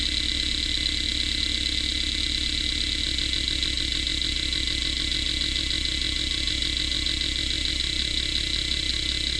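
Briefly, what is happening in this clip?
Quantum ProDrive LPS 105S hard drive running a seek test: a steady high spindle whine over rapid, continuous head-seek ticking from the actuator.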